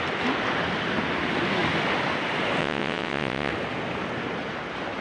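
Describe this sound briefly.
Sea surf washing onto a rocky shore.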